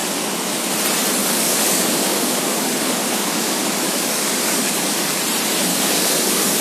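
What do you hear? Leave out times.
Ocean surf breaking and washing in on a beach.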